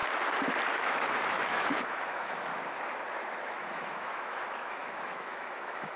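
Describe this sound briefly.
Audience applauding at the close of a talk.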